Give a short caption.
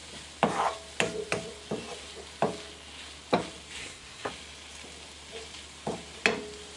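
Sliced large green onions, chili powder and garlic sizzling in oil in a nonstick wok.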